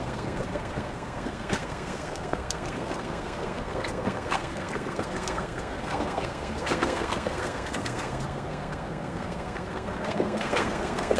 Sc Puerto Gandia Autoriza, Valencia, España - Noche junto al puerto de Gandía zona de Pescadores
Noche en el puerto de Gandía, en una zona donde se suelen poner pescadores, esta noche había unos señores pescando. Donde se ponen los pescadores es una zona rocosa y aunque al ser puerto el movimiento del agua es tranquilo, los pequeños movimientos de agua que chocan en la zona rocosa hace sonar esos gorgoritos de agua y los pequeños choques de olas. Está cerca del paseo marítimo y al ser una zona turística, se puede escuchar un poco de fondo el sonido de la vida del paseo.